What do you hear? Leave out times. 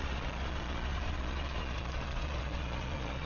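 Loaded Hoa Mai truck's diesel engine running steadily under load as it crawls through deep mud.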